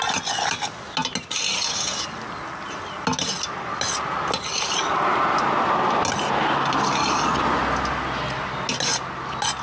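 Metal spoon stirring pasta in a stainless steel pot: scraping and repeated clinks of metal on metal, with a rushing noise that swells and fades in the middle.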